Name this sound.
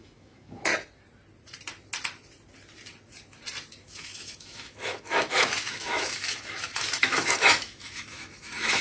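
knife cutting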